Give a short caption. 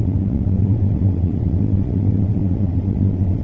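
Combine harvester running steadily while harvesting corn: an unchanging low engine and machinery hum.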